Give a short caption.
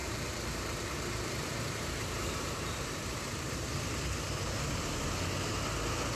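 Hino RN285 coach's diesel engine running as the bus moves slowly past, a steady low rumble.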